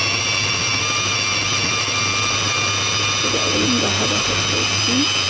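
Tefal electric mini chopper's motor running at a steady pitch as it blends tomato peels into a purée, then cutting off abruptly near the end.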